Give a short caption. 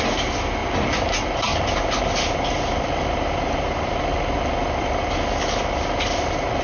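Portable EVD player's disc drive whirring steadily as it reads and plays a DVD.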